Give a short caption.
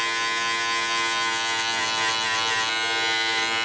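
Wahl Senior hair clipper running with a steady buzz, its blade set to zero, tapering short hair at the nape of the neck.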